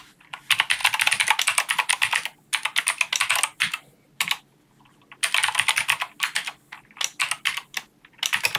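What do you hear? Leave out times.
Typing on a computer keyboard: fast runs of keystrokes in bursts.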